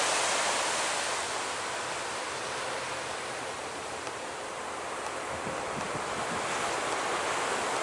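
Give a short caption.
Surf on the beach with wind on the microphone.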